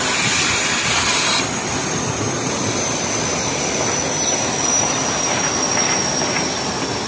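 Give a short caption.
Refrigerant gas hissing out of an air conditioner's refrigerant line as the freon is let out, with a thin high whistle that slowly falls in pitch.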